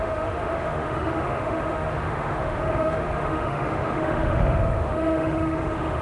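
Steady low rumble of an approaching freight train's diesel locomotives, still out of sight, with a steady droning tone over it that swells slightly about four and a half seconds in.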